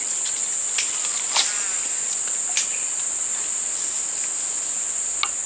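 Steady, high-pitched drone of insects in swamp forest, with a few short clicks, the sharpest and loudest near the end.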